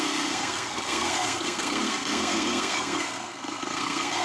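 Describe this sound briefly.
Yamaha WR250R's 250 cc single-cylinder four-stroke engine running under constantly changing throttle on rocky single track, the revs rising and falling, with a few brief drops as the throttle is rolled off. Clatter from the bike over rocks and roots runs under the engine.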